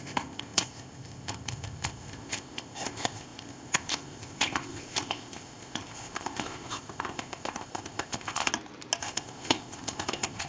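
Small irregular clicks and scratches of a metal pick tool working at the pins of a desoldered 18-pin IC chip on a telephone circuit board, loosening the chip for removal. The clicks come more often in the second half.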